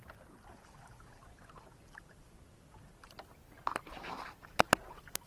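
Steady low water and wind noise around a small wooden outrigger boat at sea. A few sharp knocks and clicks come between about three and five seconds in.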